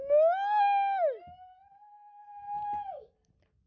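A person's voice in a high falsetto making two long, drawn-out whiny cries. The first and louder one swoops up, holds, and drops about a second in. The second is quieter, holds steady, and falls away near the end.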